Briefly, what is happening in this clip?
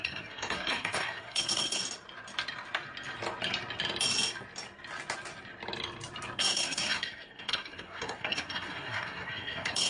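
Glass marbles rolling down the zigzag grooves of wooden HABA slope boards: a continuous rolling sound over the wood, broken by frequent sharp clinks and clicks as the marbles strike the curved groove walls.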